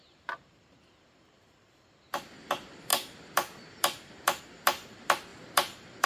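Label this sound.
tool strikes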